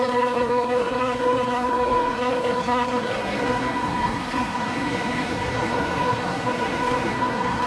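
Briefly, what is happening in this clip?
Claas Jaguar 960 forage harvester running under load while chopping maize: a loud, steady machine drone with a steady high whine over it.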